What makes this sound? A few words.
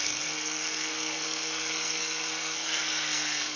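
grinder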